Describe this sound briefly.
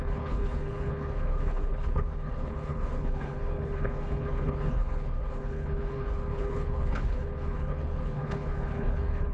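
Hitachi Zaxis 48U mini excavator's diesel engine running steadily from the operator's seat while the boom and bucket work, with a steady whine over the engine and a few knocks.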